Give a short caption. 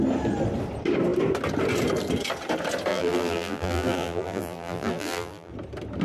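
Scrap metal, including lengths of metal tubing, being pulled out of a pickup truck bed and thrown down: repeated irregular clanging and crashing impacts, some in quick clusters.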